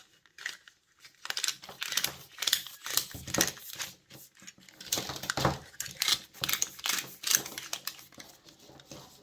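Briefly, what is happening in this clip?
A grey plastic cord-zipper cable wrap and computer cables are handled, giving scattered plastic clicks and rustles.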